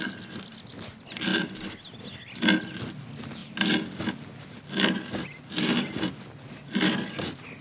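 An old hand auger boring into the wood of a trough's floor: a rhythmic scraping creak of the bit cutting wood with each turn of the handle, about once a second.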